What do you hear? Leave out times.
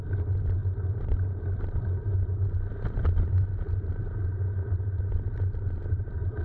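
Steady wind and road rumble picked up by a camera mounted on a moving bicycle, with sharp knocks now and then as bumps in the road jolt the mount.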